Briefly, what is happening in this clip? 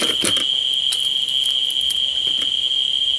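A cricket trilling on one steady high note.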